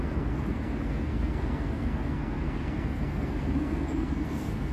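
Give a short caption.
Steady low rumble of a light-rail tram standing at a stop with its doors open, mixed with street noise.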